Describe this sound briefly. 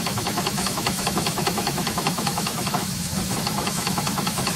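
Soft pastel being worked over a primed board.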